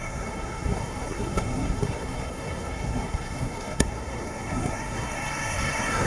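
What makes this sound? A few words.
bicycle riding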